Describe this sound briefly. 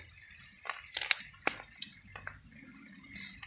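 A wet tabby cat eating treats, with irregular sharp clicks and wet smacks, amid dripping rain.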